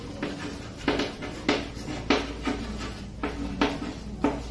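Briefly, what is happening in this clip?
Chalk writing on a chalkboard: a run of faint, irregular taps and short scratches as each letter is stroked out.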